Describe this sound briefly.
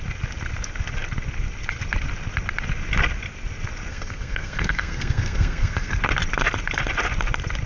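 Mountain bike riding fast over a rocky gravel trail: tyres crunching on loose stones and the bike rattling and clattering over the bumps, with a steady rumble of wind on the microphone.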